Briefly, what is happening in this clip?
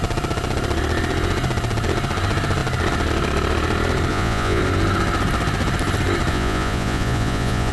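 Small motorcycle engine running while riding slowly.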